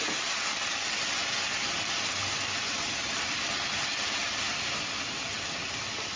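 Minced beef frying in a pan with a splash of water: a steady sizzling hiss as it is stirred. Two light knocks of the utensil against the pan come near the end.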